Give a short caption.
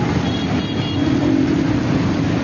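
Heavy rain hissing steadily onto a flooded road, with traffic passing through the water.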